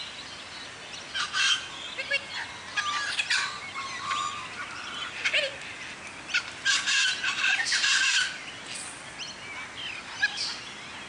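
Wild birds calling in short, repeated bursts, loudest in a busy run about two-thirds of the way through, over a steady outdoor hiss.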